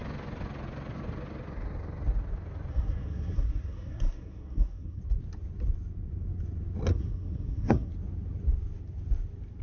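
Tractor with a manure trailer running: a steady low engine rumble, with sharp knocks from the trailer about four, seven and eight seconds in.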